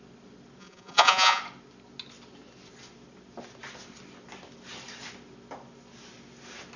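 A metal spoon clattering sharply against a hard surface about a second in, followed by a few light clinks and taps.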